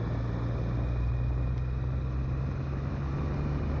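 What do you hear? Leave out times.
Triumph Sprint GT motorcycle's three-cylinder engine running at a steady cruise.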